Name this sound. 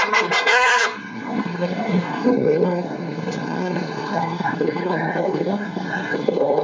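vehicle horn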